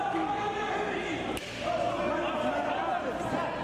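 Spectators shouting and yelling around the fight cage, many voices overlapping, with one sharp smack about one and a half seconds in.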